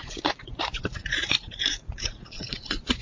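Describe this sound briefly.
Wet chewing and sucking of braised beef bone marrow, eaten from the bone, with many small sticky mouth clicks that go on without pause.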